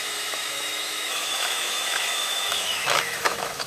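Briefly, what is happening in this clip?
Electric hand mixer running with a steady motor whine, its beaters whipping cream in a steel bowl.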